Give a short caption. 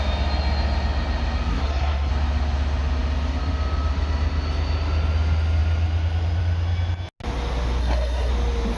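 Freightliner Class 66 diesel locomotive running past with a steady, loud low engine drone and pitch rising through its note.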